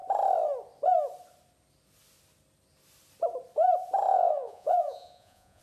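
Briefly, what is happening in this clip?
Spotted dove cooing.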